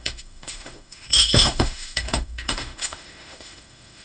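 Steel ruler and pen set down on a tabletop: a quick run of sharp metallic clinks and knocks, loudest about one and a half seconds in, then a few lighter taps as the card is picked up.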